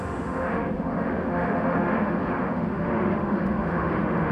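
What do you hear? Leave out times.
Light helicopter flying overhead: a steady rotor and turbine drone that grows slowly louder as it comes closer.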